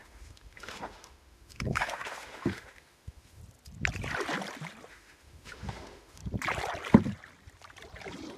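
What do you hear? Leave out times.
Kayak paddle strokes in calm water.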